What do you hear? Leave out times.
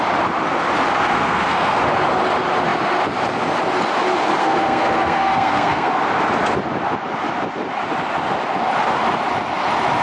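Busy road traffic passing below.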